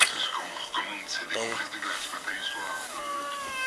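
Indistinct voices with a sharp click just after the start. In the last second and a half a long, high-pitched, drawn-out vocal sound slowly falls in pitch.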